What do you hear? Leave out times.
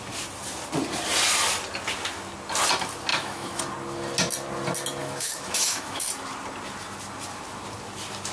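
Hand tools clinking and scraping on a car's rear brake caliper as the caliper and its guide pin bolts are refitted: irregular metallic clicks and knocks.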